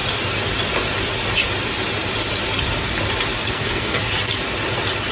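Half a lemon squeezed by hand over a bowl of chicken and curd: a few faint drips and soft ticks of juice falling, over a steady low hiss.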